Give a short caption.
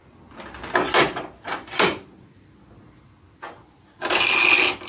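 Homemade bandsaw-blade tooth setter being worked by hand: a series of sharp metallic clicks and clunks from the lever and setting mechanism as the blade is advanced and its teeth are bent.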